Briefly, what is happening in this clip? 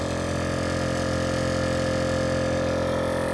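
VIAIR 444C air suspension compressor running under load, hard-mounted to a wooden board with wood screws: a steady, loud electric-motor drone with a strong hum.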